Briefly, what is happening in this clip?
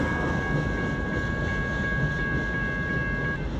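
Rumble of freight cars rolling past and drawing away.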